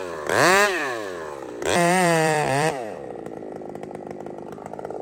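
Gas chainsaw revved in three quick bursts, each a rising then falling whine. About three seconds in it changes to a steady full-throttle run as the chain cuts into a tree trunk.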